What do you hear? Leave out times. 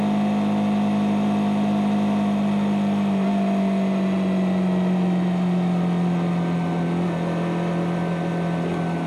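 Suzuki GSX-S150's single-cylinder four-stroke engine running through its stock exhaust.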